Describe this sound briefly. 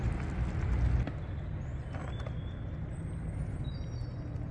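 Low steady rumble with a few light knocks.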